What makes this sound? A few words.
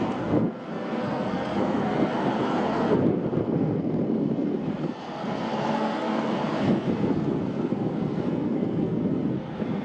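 jet airliner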